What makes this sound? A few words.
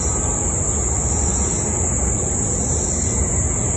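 insects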